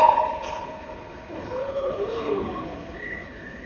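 The last sung note of an operatic phrase dies away in the theatre's reverberation in the first half second. A quieter stretch follows with faint, wavering voice sounds.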